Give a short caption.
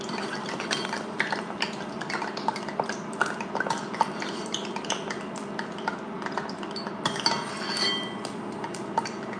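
Grapes deep-frying in hot peanut oil in a stainless steel saucepan, a dense crackling sizzle, with a metal spoon clinking and scraping against the pan and bowl.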